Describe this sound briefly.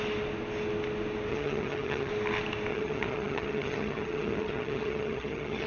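A steady, faint hum at a single pitch, with a few soft rustles and light taps as a paper tissue wipes the stainless-steel seal housing around the agitator shaft.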